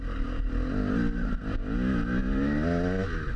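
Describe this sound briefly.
Dirt bike engine revving up and down as it is ridden over rough ground, with rattle and scraping from the bike.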